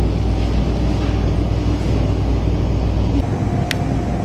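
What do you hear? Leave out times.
Steady low hum of shop ambience.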